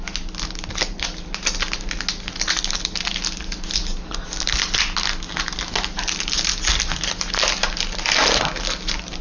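Foil Magic: The Gathering booster-pack wrapper crinkling and crackling as it is opened and crumpled in the hands, with louder bursts about halfway through and again near the end.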